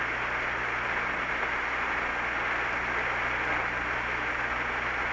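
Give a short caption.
Steady hiss and low hum of the Apollo 11 air-to-ground radio channel with no one transmitting.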